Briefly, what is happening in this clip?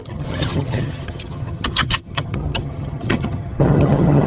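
Inside a Fiat car: a steady low engine and road hum with a few sharp clicks.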